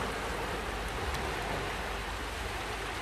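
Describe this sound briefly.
Sea waves breaking and washing on a shore.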